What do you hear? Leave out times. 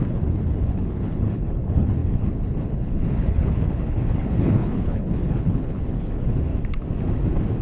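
Wind rushing over the camera microphone in flight on a tandem paraglider: a loud, low, gusting rumble that swells and dips.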